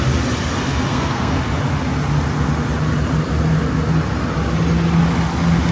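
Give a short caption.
A steady low machine hum and rumble.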